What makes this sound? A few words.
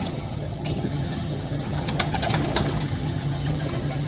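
pigeon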